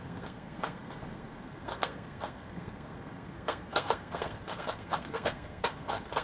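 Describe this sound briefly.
Plastic clicks and clacks of a stickerless megaminx puzzle being turned by hand: quick flurries of face turns with short pauses between them.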